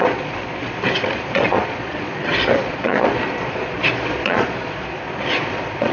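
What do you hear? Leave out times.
A wooden spatula scrapes and stirs chopped onions, green chillies and crushed ginger-garlic frying in oil in a frying pan. A steady sizzle runs underneath irregular short scrapes of the spatula on the pan.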